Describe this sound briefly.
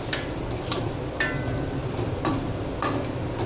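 Bread-and-potato rolls deep-frying in hot oil in a steel pan: a steady sizzle with scattered pops and crackles. A slotted spoon turning the rolls adds a few light clicks against the pan.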